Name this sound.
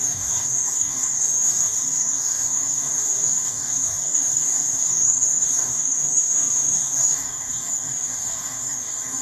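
insects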